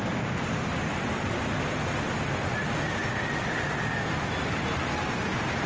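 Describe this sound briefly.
Street traffic: vehicle engines and tyres running steadily.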